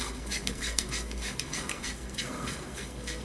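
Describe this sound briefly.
Plastic and metal fittings of an electric instant water heater tap being twisted together by hand: a steady run of small clicks and rubbing from the threads being screwed home.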